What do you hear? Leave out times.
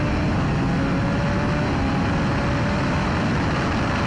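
BMW S1000RR inline-four sportbike engine under hard acceleration.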